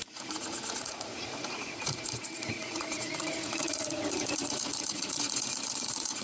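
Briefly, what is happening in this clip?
Hand ratchet wrench clicking in long runs of fast ticks as the gearbox casing bolts are spun out one after another.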